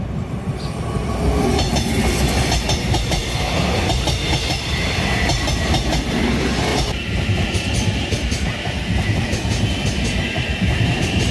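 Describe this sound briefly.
Taiwan Railways electric passenger trains passing close by, a heavy rumble with the wheels clicking over the rail joints.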